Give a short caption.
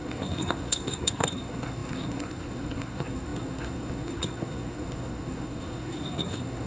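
A cat eating small dry kibble from a saucer: irregular bursts of crunching and clinking, broken by short pauses.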